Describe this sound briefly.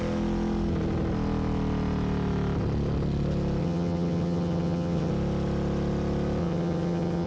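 Ducati Monster 1100 EVO's air-cooled L-twin engine running through a Competition Werkes slip-on exhaust while riding. The engine note climbs steadily under throttle and drops sharply several times.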